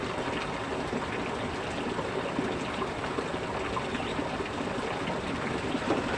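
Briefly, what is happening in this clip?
Rain with rainwater pouring off a roof edge in streams and splashing onto a person and the wet pavement: a steady rush of falling water.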